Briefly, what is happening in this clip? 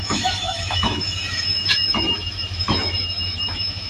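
Train rolling slowly past, with a low rumble, irregular clicks and knocks from the wheels over the rail joints, and a thin high wheel squeal that slides slowly down in pitch.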